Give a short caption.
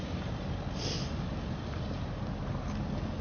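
A slow-moving truck's engine and street traffic give a steady low rumble.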